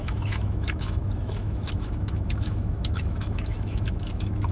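Close chewing and crunching of fried onion rings: a stream of short, crisp crackles, over a steady low hum inside the car.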